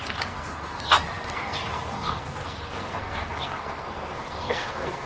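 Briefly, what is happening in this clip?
Small birds chirping repeatedly over a steady low hum.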